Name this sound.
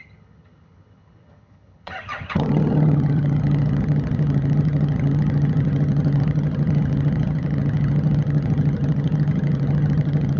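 motorcycle engine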